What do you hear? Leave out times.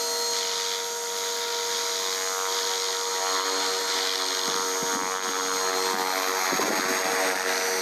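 Blade 450 electric radio-controlled helicopter spooling up.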